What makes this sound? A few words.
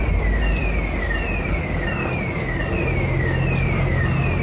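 siren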